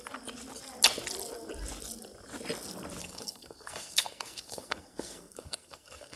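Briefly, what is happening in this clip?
Close-miked chewing of pork and rice.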